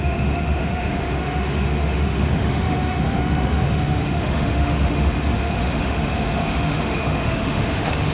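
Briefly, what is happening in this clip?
Freight train passing: two BNSF SD60M diesel-electric locomotives running with a deep engine rumble and a steady high whine that grows louder as they draw near.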